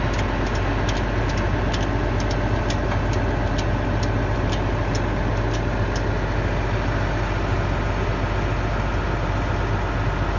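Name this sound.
tractor engine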